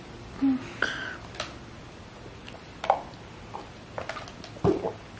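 A plastic cup of ice being handled and drunk from: scattered short clicks and knocks as the ice shifts against the cup.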